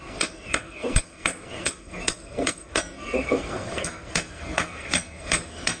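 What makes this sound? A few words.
chopping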